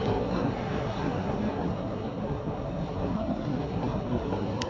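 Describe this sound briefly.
Steady wind noise on the microphone of a camera on a moving bicycle, a low, even rumble.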